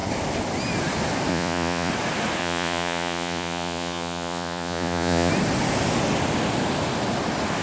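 Sea surf breaking on the shore: a continuous rush of waves and foam that cuts in abruptly at the start and swells louder about five seconds in.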